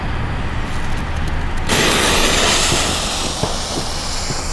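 A burning firework fuse starts hissing loudly about two seconds in, then dies down to a softer sputtering hiss with a few small crackles, over a steady low rumble of background noise.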